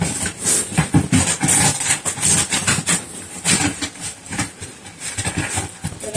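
American Bully puppies' paws and claws pattering and scrabbling on a wooden board and bedding: irregular light taps and scuffs as they move about. A brief squeak comes near the end.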